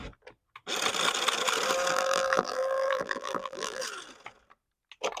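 Toy RC car's small electric drive motor and gearbox whirring as the wheels spin freely with the car held off the ground. The whine runs for about three and a half seconds, dips briefly in the middle, then winds down with falling pitch near the end.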